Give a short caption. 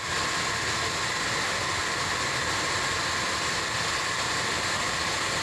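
Holman boiler's oil burner firing heavy oil: a loud, steady rush of burner fan and flame, with a few steady high tones.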